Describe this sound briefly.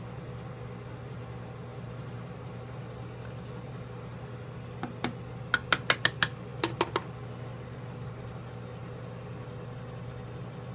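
A steady low mechanical hum runs throughout.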